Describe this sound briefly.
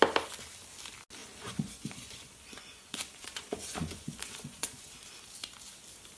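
Chunks of reformed gym chalk being crushed and crumbled by hand, giving irregular dry crunches and crackles, with broken pieces pattering down into loose chalk powder.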